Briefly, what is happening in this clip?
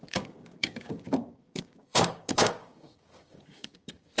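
Pneumatic nail gun driving nails through pine planks into the beams.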